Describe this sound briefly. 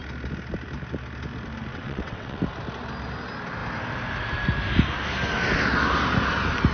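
Swift S-1 aerobatic glider passing at speed with no engine.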